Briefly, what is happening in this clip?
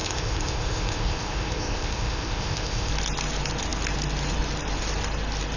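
Soft rustling and a few light clicks as hands rub a speedcube with a cloth, over a steady low hum.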